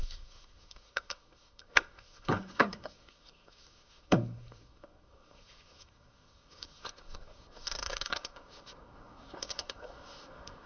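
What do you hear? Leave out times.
Irregular metallic clicks and clinks of hand tools (ratchet, extensions and hex socket) being handled and fitted to the oil drain plug on the underside of the engine.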